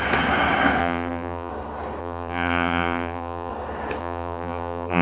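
A man breathing out hard three times close to the microphone, short breathy puffs about a second long and roughly two and a half seconds apart, the last coming near the end.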